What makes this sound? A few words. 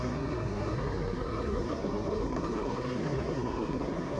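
camp stove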